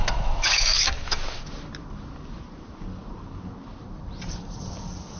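A short, loud burst of splashing water as a steelhead is netted beside the boat, about a second in. The sound then drops to a quiet, steady outdoor background, with a faint hiss near the end.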